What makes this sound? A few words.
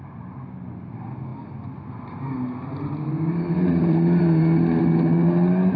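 rally car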